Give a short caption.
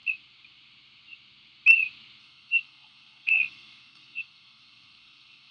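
A bird giving short, high chirps, about fifteen of them spaced irregularly, a few in quick pairs, over steady background hiss.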